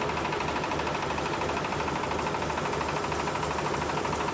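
Single-cylinder Jiang Dong diesel engine running steadily with an even low pulsing, driving a MAKTANI MT212 rice huller as it mills paddy into white rice, with a steady whine from the mill over the engine.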